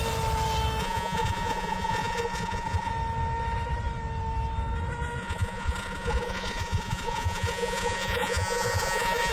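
Electric whine of the Mini Mono RC boat's brushless motor (Rocket 2948, 3450 kV) running at high speed, a steady high-pitched tone over a low rumble. It grows louder and its pitch drops a little as the boat passes close, about half a second in and again near the end.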